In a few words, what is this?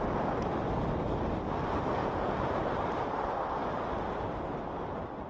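wind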